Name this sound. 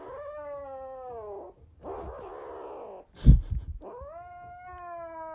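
cat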